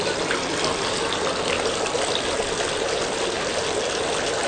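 Water splashing and trickling steadily from the basins of a tiered fountain.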